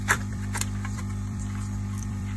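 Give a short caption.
Steady electrical mains hum, with a few faint clicks and taps as the amplifier's aluminium case and metal cover plate are handled and slid together.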